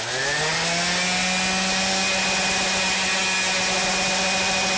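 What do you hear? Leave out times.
Electric random orbit sander switched on.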